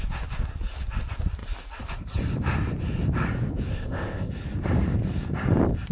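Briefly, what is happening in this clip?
A man panting hard and fast as he climbs uphill under a heavy pack, breath after breath, over a low rumble of wind on the microphone.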